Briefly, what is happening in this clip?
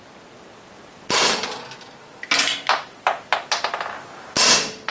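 Umarex Colt Single Action Army .45 CO2 BB revolver firing steel BBs.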